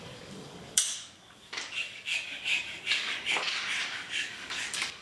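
Light, irregular rustling and clatter of dry cane stems being handled, with a sharp click about a second in and another near the end.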